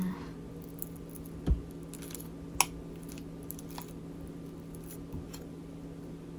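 Metal spoon mashing ripe bananas in a ceramic bowl: quiet mashing with a soft knock about two seconds in and a few scattered clicks of the spoon on the bowl, over a steady low hum.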